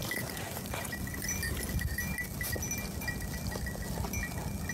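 Small bells worn by several walking dogs ringing faintly, a scatter of irregular light tinkles.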